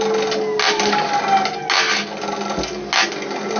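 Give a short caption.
Sharp metallic clinks and faint ticking as the wheel bolts of a BMW E39 are turned out by a gloved hand.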